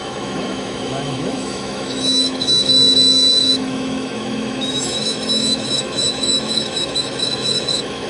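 Dental lab micromotor handpiece spinning a bur and grinding into a gypsum stone model, throwing off powder. Its thin, high whine comes in about two seconds in, breaks off briefly, and returns for about three more seconds.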